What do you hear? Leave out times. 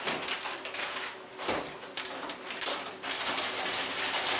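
Plastic bag of frozen chicken strips crinkling and rustling as it is handled and put back in the freezer.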